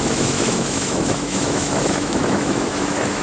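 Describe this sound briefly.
Motorboat engine running at a steady hum, under heavy wind rumble on the microphone and the rush of water and spray.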